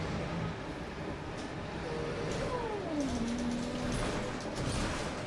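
Cabin noise of a Scania K280UB city bus under way: steady engine and road rumble, with a whine that falls in pitch about three seconds in and then holds at a lower note, and a few light rattling clicks.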